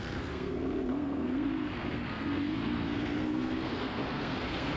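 Motocross bike engine running hard under throttle, heard up close from on the bike. Its note rises and falls as the rider works the throttle through the turns, over a heavy rush of wind and rumble.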